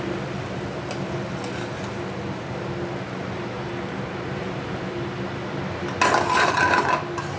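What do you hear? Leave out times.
Kitchen noise: a steady hum from the commercial range and exhaust hood, with light clinks of metal tongs and food on a plate.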